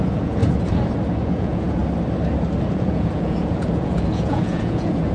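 Steady engine hum and road noise inside a coach cruising at speed, with a brief knock about half a second in.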